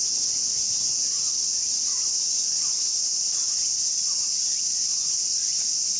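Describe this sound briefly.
Cicadas buzzing in a dense, steady chorus that never breaks.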